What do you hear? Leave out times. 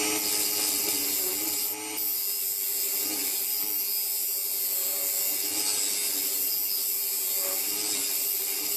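Wood lathe spinning up.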